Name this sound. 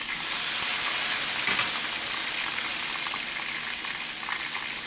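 frying food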